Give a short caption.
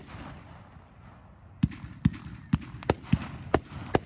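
Summer Inferno consumer firework cake firing its shots.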